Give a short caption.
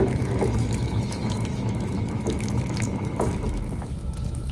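Thick tomato risotto being stirred in a pot to work in grated cheese and mozzarella: wet, sticky squelching with scattered clicks and knocks of the spoon against the pot.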